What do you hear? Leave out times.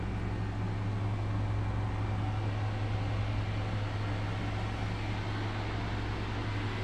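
An engine running steadily under travel, a constant low hum under an even rushing noise.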